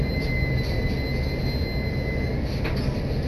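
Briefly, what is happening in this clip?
Inside an electric train of the Joban Line rolling slowly along a station platform.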